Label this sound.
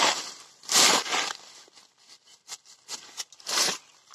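footsteps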